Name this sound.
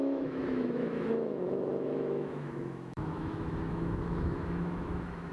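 car exhaust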